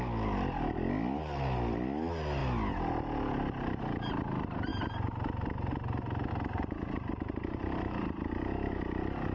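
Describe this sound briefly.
Trials motorcycle engine running at low revs as the bike is ridden through the section.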